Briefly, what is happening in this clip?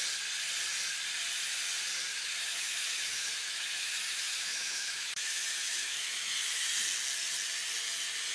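Electric angle grinder with a sanding disc running against wood, sanding it down: a steady, high hiss of abrasive on wood over the grinder motor's whine, which wavers a little in pitch.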